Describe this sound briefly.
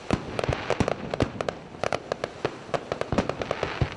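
Fireworks display.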